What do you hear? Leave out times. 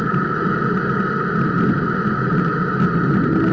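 Bicycle disc brake with Alligator semi-metallic pads rushing steadily against the rotor on a steep descent, made louder by vibration carried through the camera mount.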